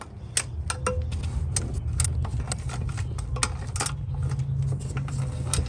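Inch-pound torque wrench ratcheting as the lower intake plenum bolts and nuts are torqued to 156 inch-pounds: a run of sharp ticks at an uneven pace, over a low steady hum.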